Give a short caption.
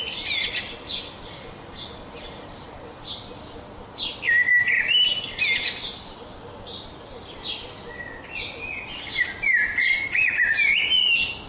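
Songbirds singing.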